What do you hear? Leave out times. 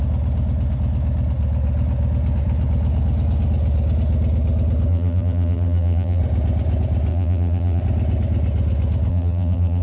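Harley-Davidson Dyna FXDB's 103 cubic inch V-twin, with an aftermarket Bassani exhaust, being started.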